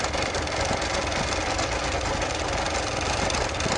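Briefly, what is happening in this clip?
Longarm quilting machine running steadily, its needle stitching rapidly as the quilt is guided along a curved line.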